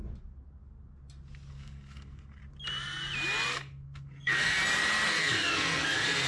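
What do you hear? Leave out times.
Cordless drill boring holes into a plastic gray water tank to fit tank level sensors.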